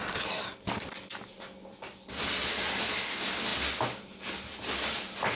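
Paper and card being handled: a few quick light taps about a second in, then a couple of seconds of paper rustling and sliding as a paper pad is moved and put down, with a sharper knock near the end.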